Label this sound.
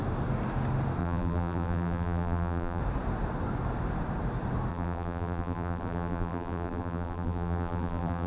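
traffic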